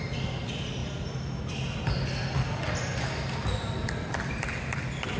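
Indoor basketball game: a ball bouncing on the court with scattered sharp thuds and brief high-pitched sneaker squeaks, over a steady low hum and some background voices.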